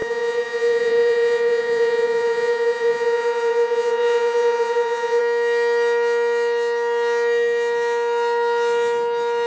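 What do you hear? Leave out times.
Sentry 15V2T dual-tone outdoor warning siren sounding the steady Alert signal, holding one loud, unwavering pitch throughout.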